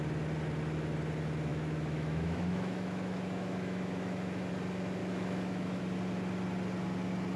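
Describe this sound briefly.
Kubota L3602 tractor's diesel engine running, its speed raised and lowered several times.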